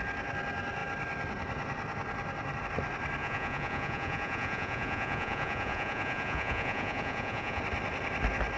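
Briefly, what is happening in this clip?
HO scale model train running along its track, heard close up from on board: a steady whine from its small electric motor with a rushing rattle of wheels on rail, and a few brief sharp clicks.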